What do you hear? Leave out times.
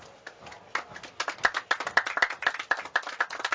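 A small audience clapping, the separate claps plainly distinct.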